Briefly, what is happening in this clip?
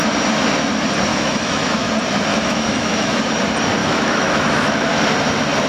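Boeing 777-300ER's twin GE90 jet engines running at low taxi thrust, a steady rumble with a thin high whine.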